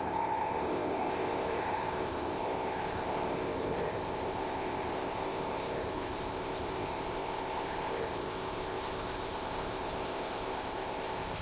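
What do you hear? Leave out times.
Racing motorcycle engine heard from an onboard camera, accelerating hard with its note climbing and dropping back at each of four quick upshifts.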